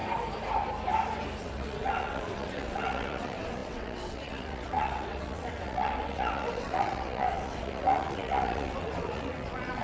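A dog yapping in short, repeated barks, about one or two a second and more often in the second half, over the murmur of people talking.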